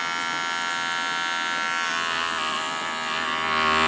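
Electric hair clippers buzzing steadily while trimming hair along the neckline at the nape. The buzz shifts in tone and grows louder about three and a half seconds in.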